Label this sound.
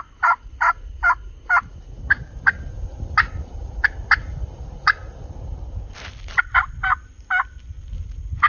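turkey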